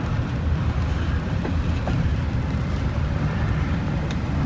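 Double-stack intermodal freight train rolling slowly past, a steady low rumble muffled through a closed car window, with a few faint ticks.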